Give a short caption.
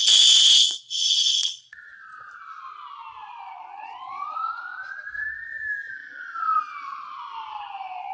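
Building fire alarm horns sounding in the temporal-three pattern.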